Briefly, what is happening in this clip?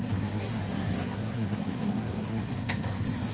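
Chopped garlic and ginger sizzling in hot oil in a metal kadai, with a few clicks of a spatula against the pan, over a steady low hum.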